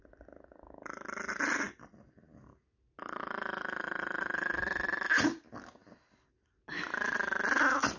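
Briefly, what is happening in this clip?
Small Chihuahua growling in three spells.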